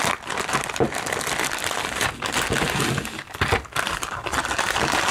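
Clear plastic zip-top bag crinkling and rustling unevenly as hands open it and pull it off a cardboard box, with a few sharp clicks.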